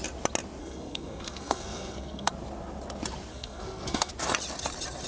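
Spoons clinking and scraping against metal bowls as several people eat soup: sharp, scattered clicks every half second or so, over a steady low rumble.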